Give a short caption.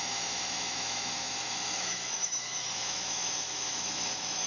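Cabinet table saw running steadily, its blade ripping a long wooden board lengthwise along the fence.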